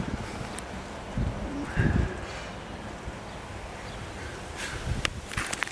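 Wind gusting on the camera microphone over a steady outdoor hiss, with a few sharp clicks of the camera being handled near the end.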